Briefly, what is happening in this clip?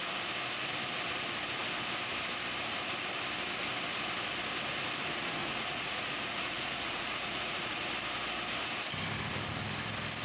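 Compressor-driven borewell drilling rig running steadily under load: a dense, even din of its engine and compressed air, which blows rock dust out of the bore.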